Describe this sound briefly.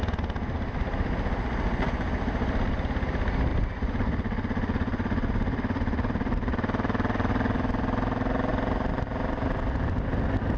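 BMW F650GS single-cylinder engine running steadily as the enduro bike rides along a dirt road, its pitch rising a few times as it accelerates.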